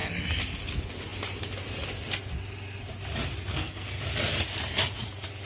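Blue painter's tape being peeled off the wall and bunched in the hand: quiet crackling and tearing, with a few sharper crackles about four and a half seconds in.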